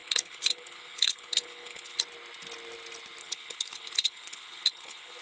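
A 17 mm wrench clicking and clinking against a tapered-thread oil pressure sensor as it is turned into the engine block, a few sharp metallic ticks a second at an uneven pace. The sensor is being tightened just past two turns past finger tight.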